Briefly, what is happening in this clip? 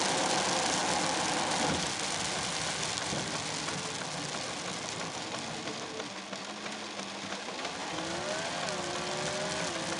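Rain on the car and tyres hissing on the wet road, heard from inside the cabin over the car's engine.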